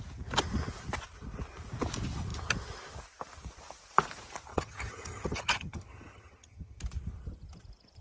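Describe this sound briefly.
A hiker's footsteps on a rocky trail.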